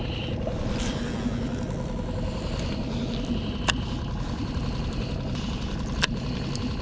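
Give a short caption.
A small boat's motor running steadily, with wind and water noise and a couple of faint clicks.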